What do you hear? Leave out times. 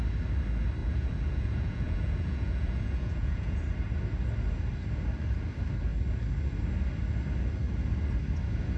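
Airliner cabin noise through landing: a steady rumble of engines and airflow with several high engine whines.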